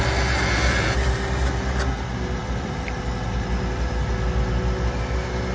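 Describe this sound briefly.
Link-Belt 470X excavator's diesel engine running steadily as the boom is lowered and the bucket curled in.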